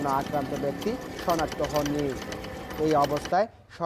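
A man's voice narrating over a low, steady rumble of background noise. Both cut out briefly near the end.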